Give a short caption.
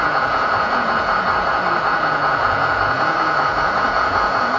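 Model railroad turntable turning with a locomotive on its bridge: a steady mechanical whine over a low rumble.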